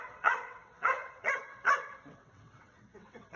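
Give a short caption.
Standard poodle barking in short, loud barks.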